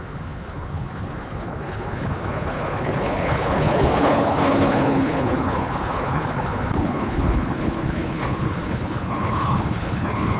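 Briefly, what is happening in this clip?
Highway traffic: a road vehicle passes.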